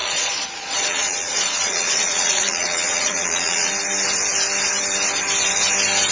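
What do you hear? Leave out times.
50 W pulsed fiber laser cleaning head ablating paint and grease off a painted engine valve cover: a steady, high hissing crackle, with a steady hum of several tones beneath.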